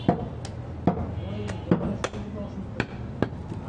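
Butcher's cleaver chopping goat meat on a wooden stump block: a run of sharp chops, roughly two a second at uneven intervals.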